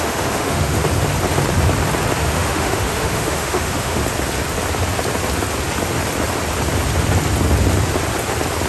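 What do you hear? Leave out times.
Tropical summer rain falling steadily on the forest and ground.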